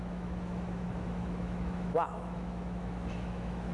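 Steady low hum with a rumble beneath it, the background noise of the hall. A man's short exclamation, "Waouh!", comes about two seconds in.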